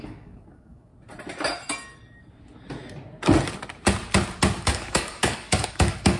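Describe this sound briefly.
Metal meat tenderizer mallet pounding a bag of frozen cauliflower rice on a stone countertop, breaking up the frozen clumps.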